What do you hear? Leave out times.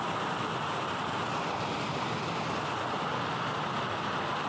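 Steady, even rushing noise that does not change, with no distinct events.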